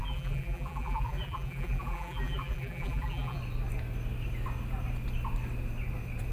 碧湖公園, Taipei City - in the Park
Frogs sound, Insects sound, Birdsong, Dogs barking, Traffic Sound